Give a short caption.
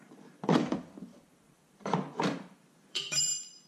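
Metal hand tools clunking and clinking as they are handled.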